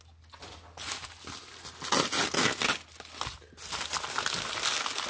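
Padded plastic mailing envelope crinkling and rustling as a folding knife slits it open and hands pull it apart. There are a few louder bursts, then steadier crinkling near the end.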